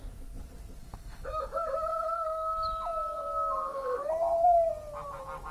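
A long, drawn-out animal call starting about a quarter of the way in, held at one pitch for a couple of seconds, then wavering down and up before dying away near the end.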